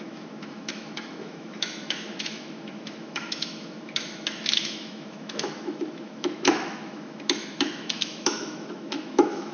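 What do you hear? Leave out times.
Hand ratchet and torque wrench clicking in short runs of quick clicks as the flywheel housing bolts on a Detroit 3-53T are torqued down.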